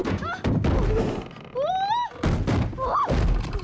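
Several hard wooden thumps and knocks as a body tumbles into a wooden rowboat on a dock, with a young woman's short yelps and gasps between the impacts.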